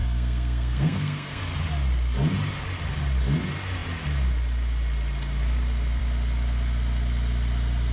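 Honda S2000's freshly rebuilt F20C2 2.0-litre four-cylinder engine idling on its first run, revved up and down three or four times in quick succession about a second in, then settling back to a steady idle.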